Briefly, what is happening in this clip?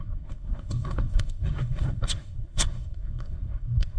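Thick, sticky slime paste of talcum powder and sugar being stirred in a glass bowl with a plastic spoon: a run of irregular wet clicks and squelches over a steady low hum.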